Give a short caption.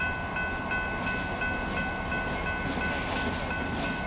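A freight train rolling past on steel wheels.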